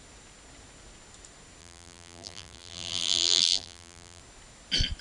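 A person's breath noises close to the microphone: a hissing breath a little under a second long about halfway through, then two short sharp breaths near the end. A few faint clicks come earlier.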